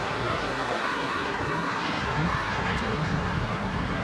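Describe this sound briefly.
The four jet engines of a Boeing 747 freighter running steadily as it moves along the runway: a constant deep, rushing roar with no breaks.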